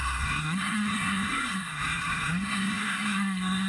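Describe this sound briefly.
Formula SAE race car's engine heard onboard from the roll bar, running hard at a fairly steady pitch. It drops sharply as the driver lifts off for corners.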